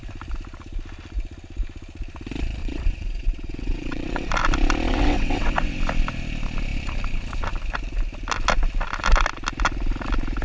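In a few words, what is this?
dirt bike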